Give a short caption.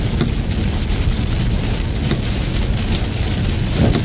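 Heavy rain pelting a moving car, with a steady low rumble of road and engine noise beneath and a dense scatter of sharp drop taps.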